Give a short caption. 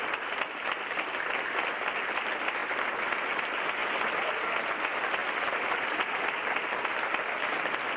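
Large audience applauding steadily, a dense clapping that does not let up.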